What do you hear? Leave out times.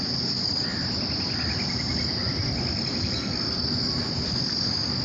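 Steady high-pitched insect chorus, a continuous trill like crickets in wet grass.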